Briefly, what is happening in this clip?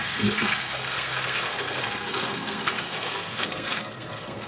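Hot pasta water and spaghetti poured from a saucepan into a colander in a sink.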